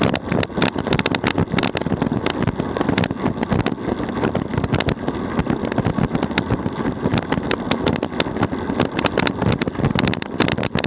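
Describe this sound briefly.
DF velomobile rolling at about 42 km/h on asphalt: a steady rumble of tyre and road noise carried through the shell, dense with small clicks and rattles.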